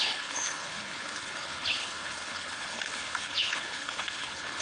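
Squid and vegetables in a pan over a wood fire, cooking with a steady sizzle and a few sharp pops, the loudest about three seconds in. A bird chirps briefly every second or two.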